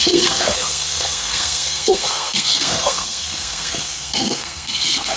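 Sliced brinjal sizzling in oil in a metal pot as a metal spatula stirs it, with irregular scrapes and knocks of the spatula against the pot; the sharpest knock comes about two seconds in. The brinjal is at the sauté stage, cooked well and soft.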